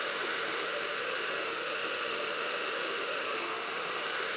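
Steady, even hiss with no distinct sounds in it.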